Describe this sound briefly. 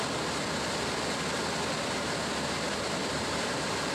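Steady rushing cabin noise on a Boeing 767-300ER's flight deck while it taxis in, engines at idle, even and unbroken throughout.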